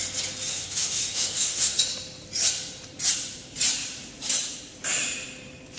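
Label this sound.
footsteps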